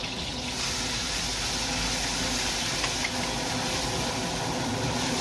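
Gas wok burner running steadily under a hot wok, with oil sizzling in the wok; the hiss grows louder about half a second in.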